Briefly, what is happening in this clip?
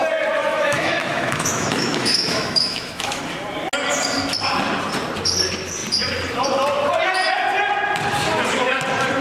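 Basketball bouncing on a hardwood gym floor during play, under continuous voices echoing in a large hall.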